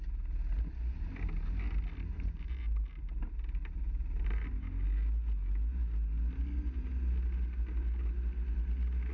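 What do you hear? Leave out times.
ATV engines running, with one quad's engine rising and falling in pitch as it is ridden past, and scattered knocks and rattles.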